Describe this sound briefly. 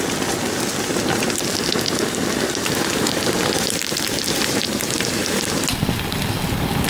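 Open campfire of split wood burning, a steady hiss with scattered sharp crackles and pops.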